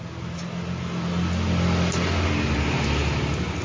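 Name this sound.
vehicle engine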